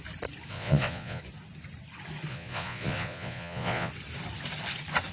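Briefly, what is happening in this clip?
Fishing net running out over the side of a boat into the water, with a rustling wash of water and net.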